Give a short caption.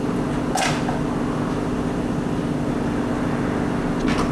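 Steady low hum in a small kitchen, with two short sharp knocks of kitchen things being handled.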